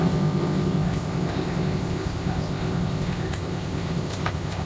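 Steady cabin noise of a jet airliner taxiing on the ground: an even, low engine hum with a thin, steady higher whine over it, and a few light clicks in the cabin near the middle.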